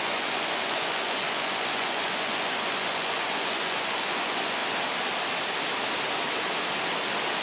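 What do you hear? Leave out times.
Waterfall cascading over rocks: a loud, steady, unbroken rush of falling and splashing water.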